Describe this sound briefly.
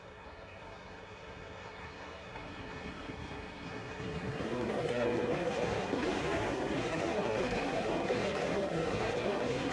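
A freight train of open wagons approaches and runs past.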